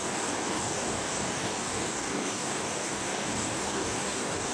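Steady rush of a brook's rapids running over rocks.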